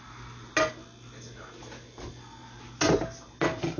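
Four sharp knocks of a metal frying pan against the stovetop and cookware, one about a second in and three close together near the end, the first two with a short metallic ring.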